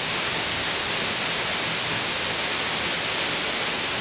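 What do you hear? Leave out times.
Waterfall pouring from a sandstone overhang and splashing onto rocks and a shallow pool: a steady, even hiss that does not change.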